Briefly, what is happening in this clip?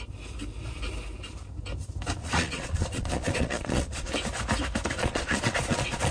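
Rubber work glove being pulled onto a hand and worked down over the fingers.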